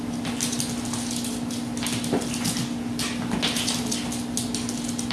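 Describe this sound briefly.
Scattered taps and knocks on a hardwood floor.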